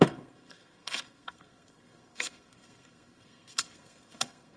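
A string of sharp clicks and knocks, about one a second, from small objects being handled at a desk; the first, just after the start, is the loudest, a dull thump.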